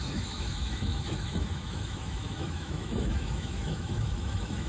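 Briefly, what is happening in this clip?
A small steam tank engine hauling open wagons along the line, heard from inside an open wagon: the wheels rumble and clatter on the track while the engine hisses steam.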